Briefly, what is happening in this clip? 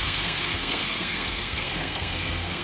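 Steamed rice flour balls being stirred with a metal spatula in a kadhai of hot oil, sizzling steadily in a mustard-seed tempering.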